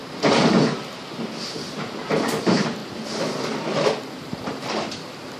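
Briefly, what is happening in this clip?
Someone rummaging while fetching toy blasters: a string of irregular knocks, clatters and rustles, like a cupboard or drawer being opened and things being moved about.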